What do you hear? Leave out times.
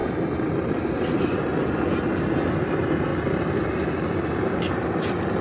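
A machine running steadily, with a few faint clicks on top.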